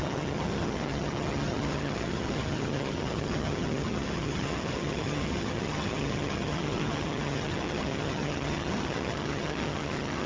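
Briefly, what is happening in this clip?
Steady rushing noise of breaking surf, with wind buffeting the microphone.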